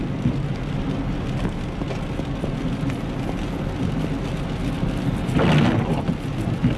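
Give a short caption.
Freezing rain falling steadily, an even hiss and patter, with several brief swishes spread through it.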